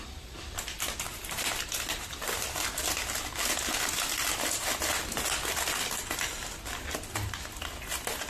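Plastic rusk packet crinkling and rustling as it is handled and rusks are taken out of it, a continuous run of small crackles that is busiest in the middle.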